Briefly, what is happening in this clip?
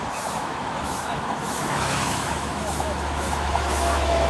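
Busy road traffic passing close by: minibuses and cars driving past in a steady wash of engine and tyre noise.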